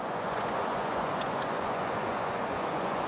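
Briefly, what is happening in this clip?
A stony river rushing steadily.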